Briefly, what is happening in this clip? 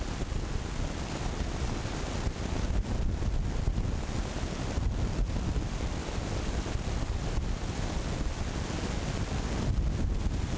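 Steady wind and road noise of a car driving at highway speed, heard from inside the car, with a heavy low rumble.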